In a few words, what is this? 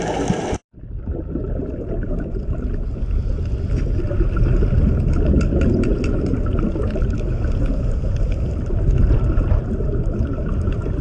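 water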